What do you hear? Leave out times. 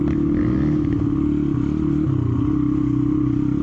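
Four-stroke dirt bike engine running steadily under throttle while riding, its pitch rising and falling a little, with a few brief knocks.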